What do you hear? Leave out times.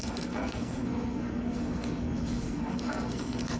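A small clear plastic zip-top bag crinkling and rustling as gloved fingers pick small beads out of it, with scattered light clicks, over a steady low hum.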